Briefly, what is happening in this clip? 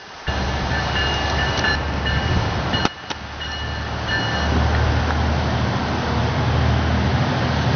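GO Transit diesel commuter train approaching.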